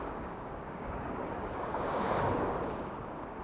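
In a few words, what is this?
sea waves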